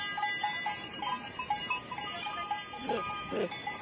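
Bells worn by a herd of goats clinking and clanking irregularly as the goats jostle, with two short goat bleats about three seconds in.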